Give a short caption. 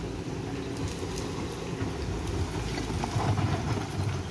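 JCB 3DX backhoe loader's diesel engine working under load as its front bucket pushes brick and stone rubble, with stones knocking and scraping along.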